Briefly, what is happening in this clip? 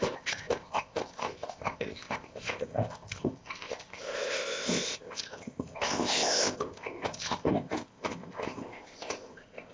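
Close-miked eating sounds: wet chewing and smacking with many small clicks, broken by several loud slurps of spicy pollack-roe soup.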